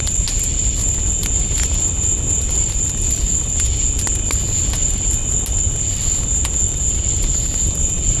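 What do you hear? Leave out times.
Night insects singing in a steady, high-pitched, unbroken chorus, with scattered faint clicks and a low rumble underneath.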